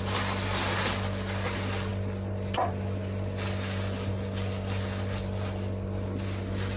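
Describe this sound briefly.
Plastic bag crinkling and rustling as raw chicken pieces are pulled out and dropped into a bowl, over a steady electrical hum.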